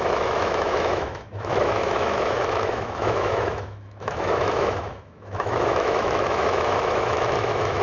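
Electric domestic sewing machine (an Allure) running as it stitches a seam through blouse fabric. It runs in four stretches with short stops between, as the sewer pauses to guide the cloth.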